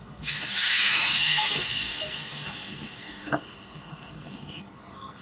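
Liquid ladled from a pot onto a hot iron pan over a wood fire, sizzling. It starts suddenly about half a second in, fades steadily over several seconds, and cuts off abruptly near the end.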